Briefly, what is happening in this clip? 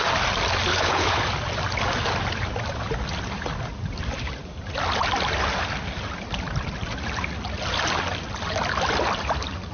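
Small, gentle sea waves lapping onto a sandy beach.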